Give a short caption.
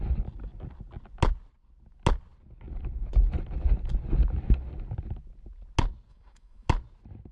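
A handgun firing a string of shots, about sixteen sharp cracks, often in quick pairs, with low rustling movement noise between groups of shots as the shooter moves between positions.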